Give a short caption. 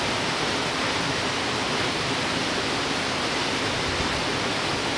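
Steady, loud rush of river water churning over rocks, an even hiss that does not change.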